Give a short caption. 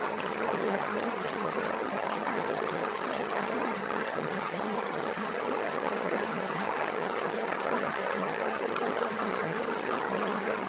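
River water running over rock ledges and small rapids, a steady rush.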